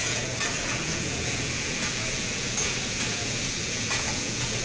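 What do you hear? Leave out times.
Chicken sizzling on a hot hibachi flat-top griddle.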